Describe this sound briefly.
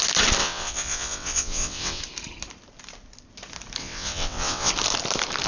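Plastic courier mailer bag being crinkled and torn open by hand: irregular crinkling with several louder rips of the plastic.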